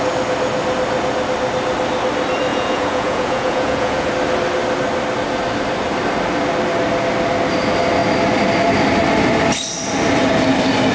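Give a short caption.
KCR Ktt through train of double-deck coaches passing at speed on the platform track: a continuous loud rumble of wheels on rail.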